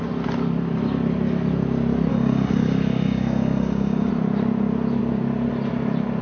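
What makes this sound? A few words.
vehicle engine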